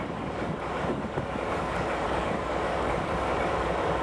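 Diesel shunting locomotive standing at the platform with its engine idling steadily, a low, even rumble.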